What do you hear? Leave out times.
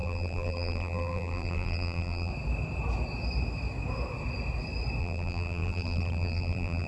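Harbor Breeze Lakeside II ceiling fan running, a faint low hum and whoosh of the spinning blades. It is stuck on low speed whatever the setting because its capacitor is bad. A steady high-pitched trill sits over it.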